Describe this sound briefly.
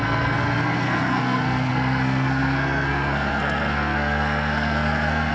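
BMW F800GS parallel-twin engine running under way, its pitch rising and falling as the bike is ridden through the bends.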